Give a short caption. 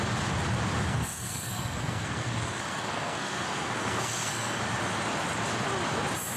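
Freight train of tank cars rolling past.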